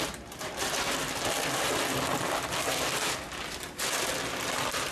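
Clear plastic bag crinkling and rustling as it is pulled off a slotted metal smoker part, with a short lull about four seconds in.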